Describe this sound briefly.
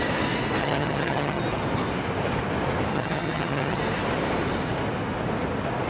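Freight train of hopper cars rolling over a steel bridge, a steady rumble and rattle of cars.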